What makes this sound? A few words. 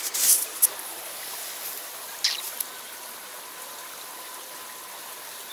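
ambience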